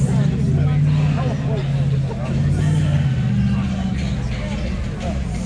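People talking in the background over a steady low hum of an idling vehicle engine.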